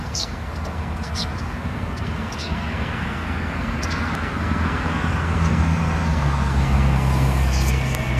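Open-air ambience: a steady low rumble and hiss that grows louder later on, with short high bird chirps scattered through it.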